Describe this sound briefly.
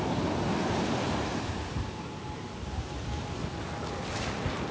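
Ocean surf.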